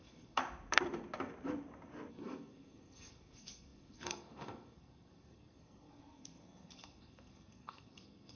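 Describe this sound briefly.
Irregular clicks and light knocks as a handheld multimeter and its test probes are handled and the probe tips are pushed into an extension board socket.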